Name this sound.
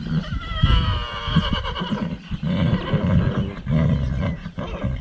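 horse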